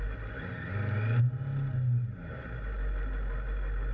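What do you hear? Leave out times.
Kawasaki ZX-6R inline-four motorcycle engine running at low speed and idling, with a few short throttle blips.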